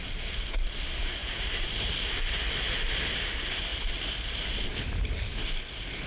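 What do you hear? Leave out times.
Wind buffeting the microphone and water spray hissing as a kiteboard planes fast across choppy water, with occasional sharp knocks from the board hitting the chop.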